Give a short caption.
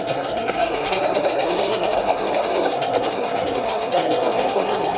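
16mm-scale live-steam garden-railway locomotive running with a train of vans: steady steam hiss with its exhaust beating.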